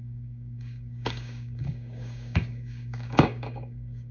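Tarot cards being handled on a table: a soft rustle and a few light taps, the sharpest about three and a half seconds in, over a steady low hum.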